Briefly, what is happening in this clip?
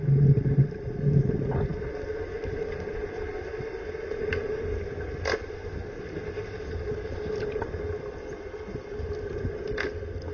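Muffled underwater ambience picked up through a camera's waterproof housing: a steady hum over low water noise, with occasional sharp clicks and short bursts of low rumble.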